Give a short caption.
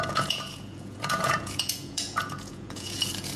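Garlic cloves and dried red chillies clattering off a plate into a stainless steel mixer-grinder jar, with metallic clinks that ring briefly.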